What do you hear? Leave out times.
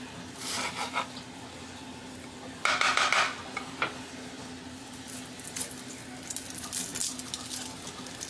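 Chef's knife slicing bell pepper and onion on a wooden cutting board: irregular knocks of the blade against the board.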